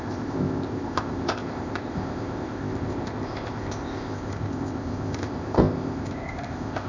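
Steady mechanical hum of a vehicle with a constant low drone, and one sharp knock about two-thirds of the way through.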